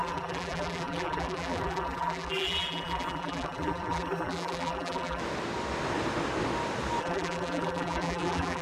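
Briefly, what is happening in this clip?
Dense city street traffic: a continuous wash of passing vehicles.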